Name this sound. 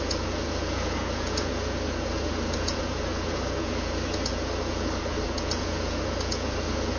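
computer mouse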